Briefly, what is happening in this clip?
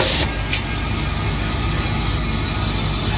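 Automatic snap-button attaching machine running, its vibratory bowl feeders giving a steady hum.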